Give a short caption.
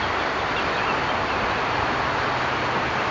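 Steady rushing of a river in flood, an even noise with no breaks or changes.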